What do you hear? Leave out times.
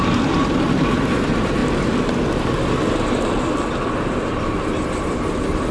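Steady road noise from a moving car, picked up by a camera mounted low on the car's outside: tyre and wind noise mixed with passing traffic.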